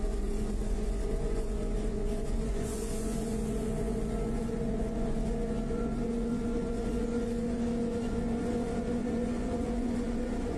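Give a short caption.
Škoda 15Tr03/6 trolleybus running, heard from inside the passenger saloon: the electric traction drive's whine, several steady tones that rise and fall gently with speed, over a constant low road rumble.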